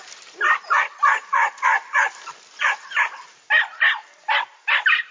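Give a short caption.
Podenco puppies yapping.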